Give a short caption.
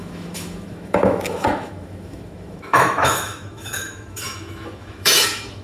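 Metal muffin tin knocking and clattering as it is taken from the oven and set down on the counter: a few sharp clinks.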